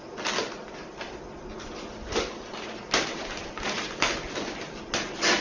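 Plastic courier mailer bag being handled, cut and pulled open: irregular crinkling and rustling of the plastic, with a quick run of sharper crackles in the last second or so.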